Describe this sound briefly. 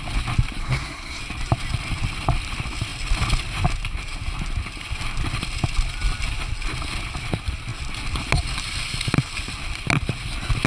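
Ibis Mojo HD mountain bike ridden fast over rough, overgrown singletrack: a steady rumble of wind and trail buzz on the mic.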